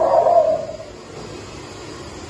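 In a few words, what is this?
dog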